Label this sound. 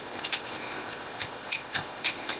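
chopsticks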